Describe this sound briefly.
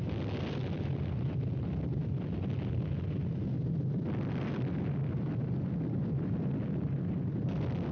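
Nuclear explosions: a continuous deep rumble.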